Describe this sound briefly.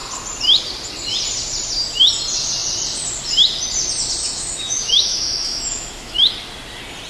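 Birds calling.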